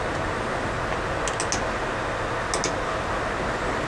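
Computer mouse clicks: two pairs of short, sharp clicks about a second apart, over a faint steady hiss.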